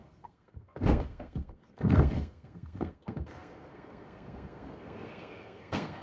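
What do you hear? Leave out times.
A few loud bangs from pistols fired inside a small boat cabin.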